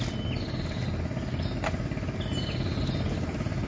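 Tracked excavator's diesel engine running steadily with a low rumble. Above it a bird calls several times, and there is one sharp click about two seconds in.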